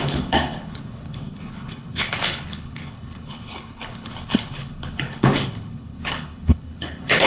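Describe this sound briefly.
Handling of a phone and its packaging.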